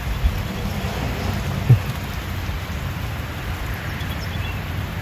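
Steady rain falling outdoors, with one short, louder low sound about two seconds in.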